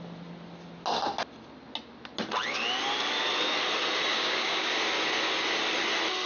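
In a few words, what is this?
kitchen appliance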